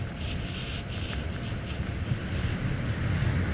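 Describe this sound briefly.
Wind rushing over the microphone with tyre and road noise from a Volta BCN Sport electric motorcycle riding at speed, with no engine note.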